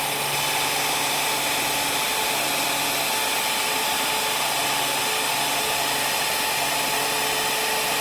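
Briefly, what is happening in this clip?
A bandsaw runs steadily while cutting the outline of a pinned pair of resin knife handle scales.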